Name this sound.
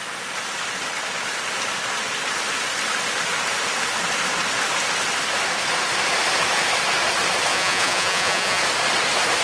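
stream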